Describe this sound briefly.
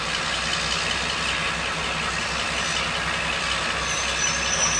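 Class 52 Western diesel-hydraulic locomotive's twin Maybach engines running steadily at low revs.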